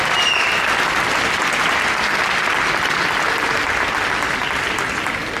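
Large audience applauding, a dense steady clatter of clapping that slowly dies away toward the end.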